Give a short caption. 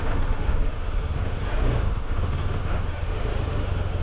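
KTM 390 Adventure's single-cylinder engine running as the bike is ridden off-road, heard under a steady, dense low rumble.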